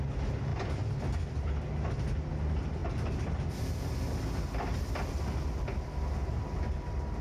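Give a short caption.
Volvo B7TL double-decker bus heard from inside the saloon on the move, its six-cylinder diesel working hard with the engine note rising and falling, and the body and fittings rattling and knocking throughout.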